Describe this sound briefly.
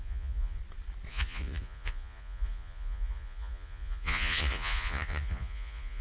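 Wind rumbling on the microphone of a camera outside a moving SUV on a gravel road, with tyre and road noise.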